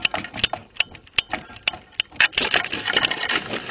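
A rapid, irregular clatter of clicks and knocks, thickening into a denser rattle about two and a half seconds in.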